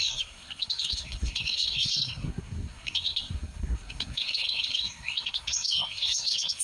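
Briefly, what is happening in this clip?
European goldfinch singing: rapid, tinkling twitters and trills in phrases, with brief pauses between them.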